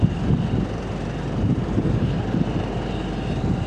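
Wind buffeting the microphone in an uneven low rumble, over a faint steady distant engine hum.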